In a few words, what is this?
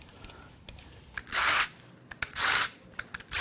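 power tool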